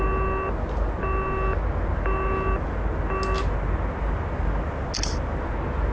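Telephone busy tone: four short beeps about a second apart, the sign that the other party has hung up. About five seconds in comes a short burst of noise, over a low steady hum.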